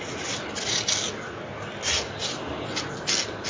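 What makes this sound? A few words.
knife scraping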